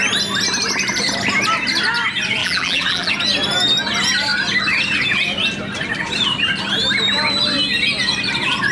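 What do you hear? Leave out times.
White-rumped shama singing continuously: a fast, varied stream of whistles, trills and chattering phrases, over a low steady hum.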